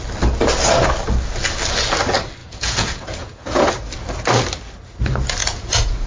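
Cardboard trading-card hobby box being opened by hand: flaps pulled back and card packs taken out and set down in a stack. Irregular rustles and small knocks, with the sharpest knock about four and a half seconds in.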